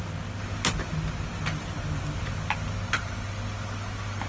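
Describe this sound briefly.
Sharp clicks and taps from hands handling the disassembled laptop's case and metal keyboard plate.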